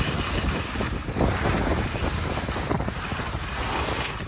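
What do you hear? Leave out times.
Wind rushing over the microphone of a skier moving fast downhill, mixed with skis scraping over hard-packed snow.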